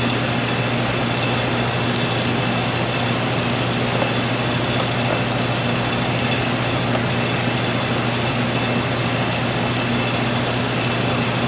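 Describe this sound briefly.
ATV Technologie SRO 702 reflow oven running steadily through its lamp-heating step: a constant low electrical-mechanical hum with an even fan-like hiss over it.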